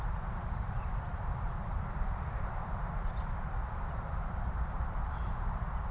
Moorlinse, Berlin Buch - near the pond, ambience
09:19 Moorlinse, Berlin Buch